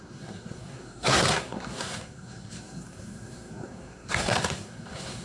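Dry rice bran packed down by hand inside a metal oil tin around a bamboo pole: two short rustling scrapes about three seconds apart.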